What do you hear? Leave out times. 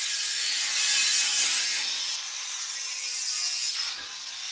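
Metalworking power tools in sequence.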